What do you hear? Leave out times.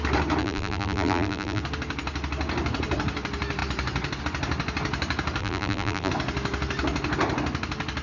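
Caterpillar hydraulic excavator's diesel engine running under load while digging. Its pitch rises and falls as the hydraulics work the boom and bucket, with occasional sharp knocks.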